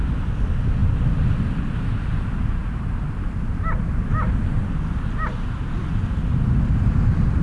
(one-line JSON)
{"title": "Poste-de-secours-Piemansons-Plage, Camargue, Arles, Frankreich - The sea and an army helicopter", "date": "2021-10-19 13:40:00", "description": "At this time of the year only few people around. Some fishermen (the dog of one can be heard). An army helicopter passing overhead, probably on patrol along the coastline. Binaural recording. Artificial head microphone set up in the windshade of the Poste-de-secours building. Microphone facing west. Recorded with a Sound Devices 702 field recorder and a modified Crown - SASS setup incorporating two Sennheiser mkh 20 microphones.", "latitude": "43.35", "longitude": "4.78", "altitude": "1", "timezone": "Europe/Paris"}